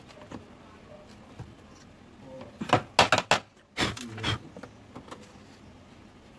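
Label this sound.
screwdriver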